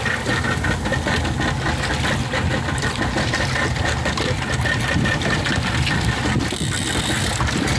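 Small fishing boat's outboard motor idling with a steady low rumble and a fast ticking over it; a gust of wind hits the microphone near the end.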